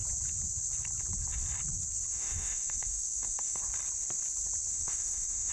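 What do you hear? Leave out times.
Steady high-pitched drone of an insect chorus in the riverside trees, unchanging throughout, over a low uneven rumble and scattered faint ticks.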